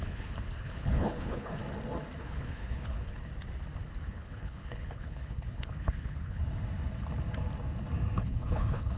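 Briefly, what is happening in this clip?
Wind buffeting the microphone in a steady low rumble, over a hiss of rain and cars on a wet road.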